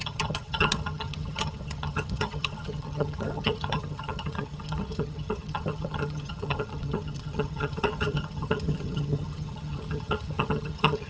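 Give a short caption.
Harnessed donkey's hooves clopping steadily on asphalt at a walk as it pulls a driving cart, a continuous run of sharp clicks over a steady low hum.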